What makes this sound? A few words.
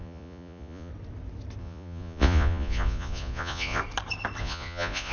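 table tennis ball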